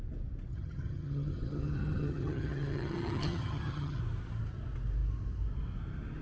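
A car passing on the street, its engine and tyre noise swelling and fading over a low street rumble, with one sharp click about halfway through.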